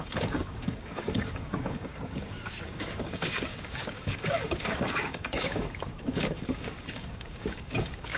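Irregular knocks and scrapes of a long-handled cleaning pole being worked against a fibreglass boat deck, with some wind on the microphone.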